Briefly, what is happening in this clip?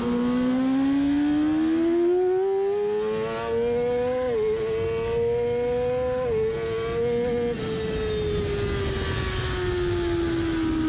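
Onboard sound of a 2007 Yamaha R6's 600 cc inline-four engine at racing speed. It revs up through the gears with quick dips in pitch at each upshift, winds down as the bike slows, holds a steady pitch.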